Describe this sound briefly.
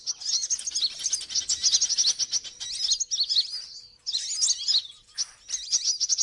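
Sunbird lure call.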